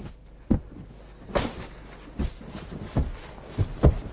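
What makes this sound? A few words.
rammer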